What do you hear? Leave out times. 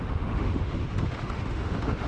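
Riding noise of a mountain bike descending a rocky dirt trail: heavy wind buffeting on the action camera's microphone, with tyres crunching over gravel and frequent sharp knocks and rattles as the bike hits rocks and roots.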